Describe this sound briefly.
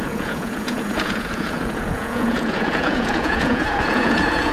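Merida eOne-Sixty 800 electric mountain bike riding downhill on a dirt and gravel trail: continuous tyre rolling noise with small clicks and rattles from the bike.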